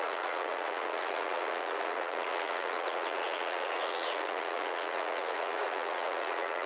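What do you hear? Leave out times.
Steady rushing background noise with no pitch or rhythm, with a few faint high chirps and two brief trills over it.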